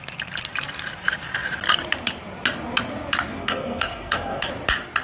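White chalk sticks clicking and clinking against each other as they are handled. From about one and a half seconds in, chalk is pounded in a steel bowl, with sharp, even strikes nearly four a second that cut off abruptly near the end.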